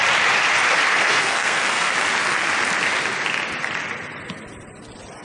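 Tennis crowd applauding between points, the applause dying away about three and a half to four and a half seconds in, with a single sharp tap near the end of it.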